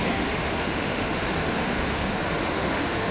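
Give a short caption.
Heavy ocean surf breaking continuously, a steady rush of noise with no let-up.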